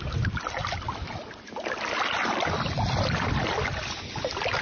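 Shallow seawater sloshing and splashing around the legs and feet of someone wading across a seaweed-covered reef flat, in uneven irregular splashes.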